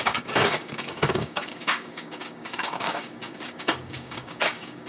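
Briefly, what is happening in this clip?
Dishes being washed at a kitchen sink: tap water running with pans and dishes clinking.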